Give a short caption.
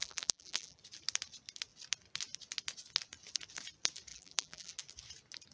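Small campfire crackling and popping irregularly as fresh spruce boughs burn on it to make a smoky fire.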